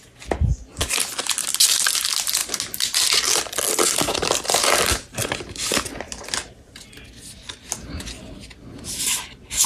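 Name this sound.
booster pack wrapper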